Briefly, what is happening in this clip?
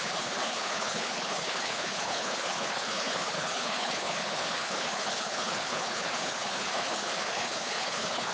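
Small mountain-stream waterfall cascading over mossy rock: a steady, even rush of falling water, more hiss than low rumble.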